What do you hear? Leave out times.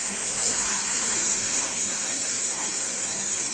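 Steady rushing and splashing of water pouring from a long row of stone-wall spouts onto wet stone, the temple's 108 water streams.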